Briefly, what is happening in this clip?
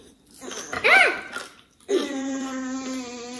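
Wordless humming "mmm" sounds from a person eating: a short steady hum, a brief rising-and-falling "ooh".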